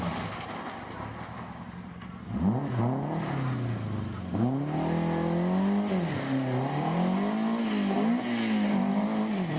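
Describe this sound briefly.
Rally cars driven flat out on special stages, one after another: the engines rev hard, their pitch climbing and falling again and again as the drivers shift and lift, with loud tyre and road noise as each car passes close by.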